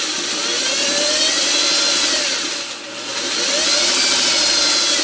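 Electric sewing machine stitching a seam, its motor whine rising and falling in pitch as it speeds up and slows down. It eases off briefly about two and a half seconds in, runs up again, and stops near the end.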